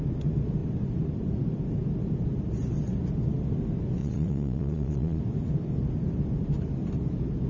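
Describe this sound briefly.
Steady low rumble of an Airbus A330 airliner cabin.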